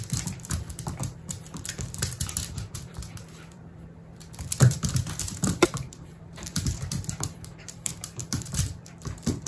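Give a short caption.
Irregular clicking and scrabbling on a wooden floor: a Jack Russell terrier puppy's claws skittering as it chases and pounces on a cat teaser toy dragged across the boards.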